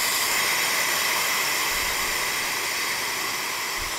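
Air hissing out of an EZ Inflate queen air mattress through its opened deflation valve, driven only by the mattress's own pressure with the pump off. A steady hiss that slowly gets quieter as the air escapes.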